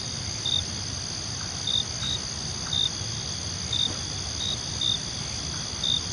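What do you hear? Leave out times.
Insect chorus.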